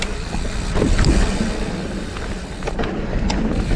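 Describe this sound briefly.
Giant Trance mountain bike rolling fast down a dirt singletrack: a steady rumble of the knobby tyres on the trail, with many sharp clicks and rattles from the bike over bumps.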